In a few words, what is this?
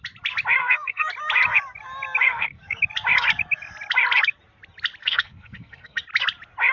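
quail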